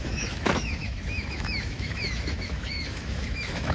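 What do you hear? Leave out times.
Gray langurs feeding on scattered fruit, with scattered rustles and sharp taps on dry ground and leaves. Many short high chirps repeat through most of it.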